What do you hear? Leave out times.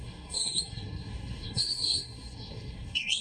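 A pigeon flyer's loud, high whistle. Two short whistles come first.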